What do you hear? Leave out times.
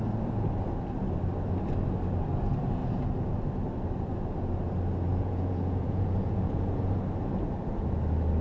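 Cabin sound of a 2005 Mini Cooper S (R53) being driven: its supercharged 1.6-litre four-cylinder engine drones low, its pitch rising and falling several times, over steady road and tyre noise.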